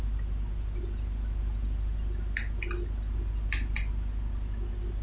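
About five faint, separate computer mouse clicks over a steady low hum.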